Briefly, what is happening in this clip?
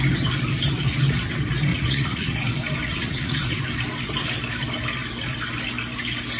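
Steady trickle of water from an aquarium.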